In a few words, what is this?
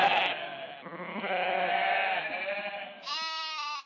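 goat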